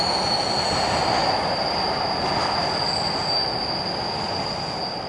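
Freight train's wheels squealing on a curve: a steady high-pitched squeal over the rumble of tank cars rolling past. The squeal dies away about four and a half seconds in, and the rumble fades out at the end.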